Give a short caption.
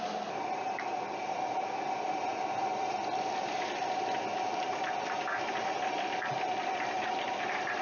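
Kitchen machinery giving a steady whine, with occasional sharp metallic clinks of utensils.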